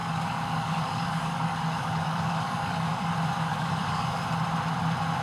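John Deere T560 Hillmaster combine harvester running steadily while cutting winter barley: a constant engine drone with a thin, steady high whine over it.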